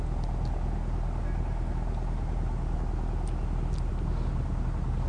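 Steady low hum of a running motor, even in level, with two faint ticks in the second half.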